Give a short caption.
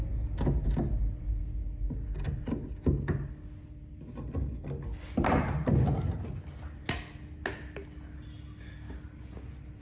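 Sharp wood chisel paring away timber by hand.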